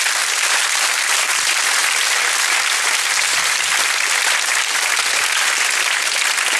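Studio audience applauding steadily, a dense, even clapping that holds throughout.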